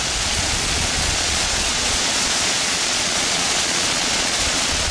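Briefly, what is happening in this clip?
Steady wind hiss on the microphone.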